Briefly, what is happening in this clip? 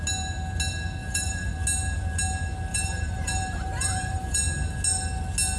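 Diesel locomotive rolling slowly with its engine rumbling low.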